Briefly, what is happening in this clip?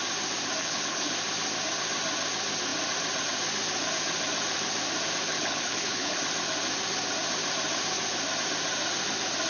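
Large edge belt sander running steadily, its belt giving a loud, even hiss over a motor hum. A few times a brief, harsher grinding rises over it as the metal fret ends on a canjo neck are pressed against the belt to bevel them.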